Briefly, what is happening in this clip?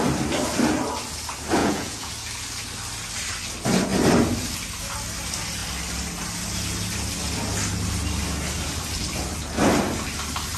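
Water spraying from a garden hose onto a goat's wet coat and splashing onto the concrete floor, with irregular louder splashes.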